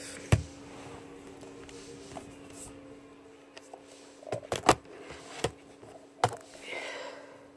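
Handling noise close to the microphone: a sharp knock about half a second in, then four more knocks and clicks a little past halfway, as makeup things are picked up and set down. A steady low hum runs underneath.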